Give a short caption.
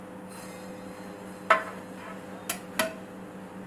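Irregular metallic clinks and knocks as a plate scoops rice from a large aluminium biryani pot into a steel serving bowl.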